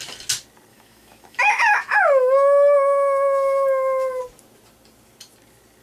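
A long animal call about one and a half seconds in: a few quick broken notes, then one held note lasting about two seconds that sags slightly as it ends, like the drawn-out end of a crow.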